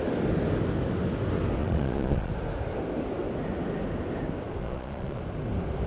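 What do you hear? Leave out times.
Wind buffeting the microphone over the steady wash of surf breaking on sea rocks.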